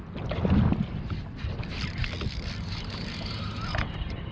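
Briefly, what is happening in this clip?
Wind rumbling on the microphone, with scattered light clicks.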